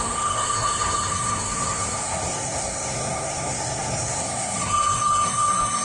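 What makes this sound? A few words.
siren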